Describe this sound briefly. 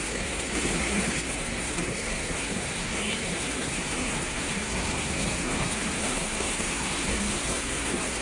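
Steady heavy rain falling on garden plants and wet paving.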